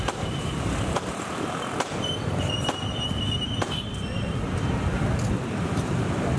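Street traffic noise: a steady low rumble of vehicle engines, with scattered sharp clicks and knocks and a brief thin high tone around the middle.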